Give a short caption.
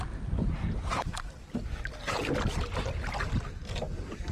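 Wind buffeting the microphone, with splashing and scattered knocks against a plastic kayak's hull as a large tope shark is hauled from the water onto the angler's lap.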